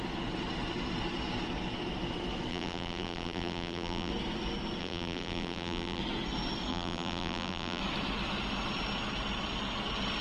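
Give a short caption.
A train running steadily: a continuous engine and running-gear drone with a whine that slowly wavers in pitch.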